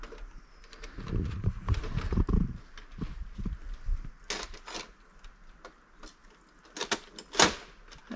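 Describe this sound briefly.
Scattered metallic clicks and knocks of hand tools and mounting hardware as a solar street light is fastened to a tree trunk from a ladder.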